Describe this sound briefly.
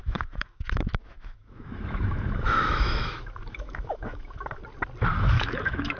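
Scuba diver breathing through a regulator underwater.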